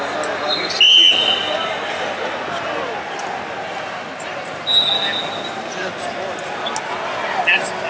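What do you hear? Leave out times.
Wrestling-arena ambience: referees' whistles blow short blasts several times from neighbouring mats over continuous crowd chatter and shouts.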